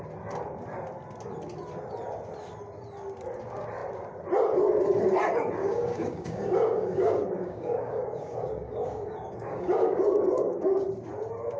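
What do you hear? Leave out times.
Dogs barking and yipping in an animal shelter's kennels: a continuous din that swells into louder bursts several times.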